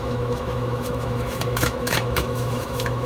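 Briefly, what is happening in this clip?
Tarot cards being handled and laid down on a fabric-covered table.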